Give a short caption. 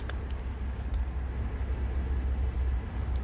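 Steady low rumble of street traffic.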